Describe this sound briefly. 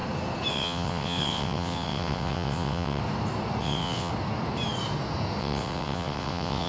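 A bird repeatedly giving short, falling chirps, often in quick twos or threes, over a steady low background hum.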